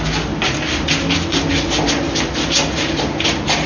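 Large goat-hair hake brush swishing paint across watercolour paper and working it in the palette: a faint, irregular run of short, soft brush strokes, several a second.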